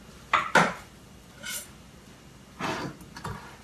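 A kitchen knife and utensils knocking and clinking on a wooden cutting board and countertop: two sharp knocks about half a second in, then lighter knocks and clicks near three seconds.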